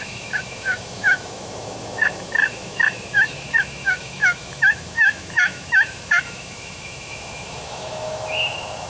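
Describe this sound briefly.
Wild turkey yelping.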